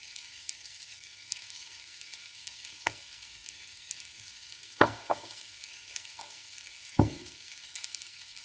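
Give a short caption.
A wooden spoon gives several sharp knocks against a glass bowl while a sauce is mixed.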